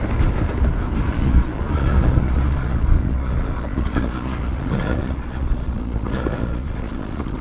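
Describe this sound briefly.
Mountain bike riding a dirt trail, heard from a bike- or rider-mounted microphone: wind buffeting the microphone over tyre noise, with scattered clicks and knocks as the bike rattles over bumps.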